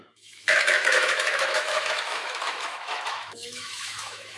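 Margarita mix pouring from a large bowl into a glass measuring jug: a steady splashing pour that starts sharply about a second in and tapers off over the last second or so.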